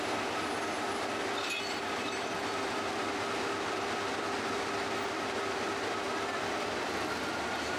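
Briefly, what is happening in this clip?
Diesel locomotive engine running steadily as the locomotive creeps up to a passenger car for coupling.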